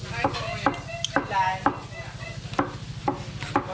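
Cleaver chopping boiled meat on a thick wooden chopping board, about two to three strikes a second, over a steady low hum.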